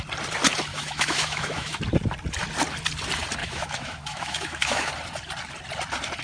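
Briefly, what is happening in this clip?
Muddy water splashing and pouring as a plastic bucket is repeatedly dipped and emptied, bailing out a shallow pool, with scattered splashes from people wading.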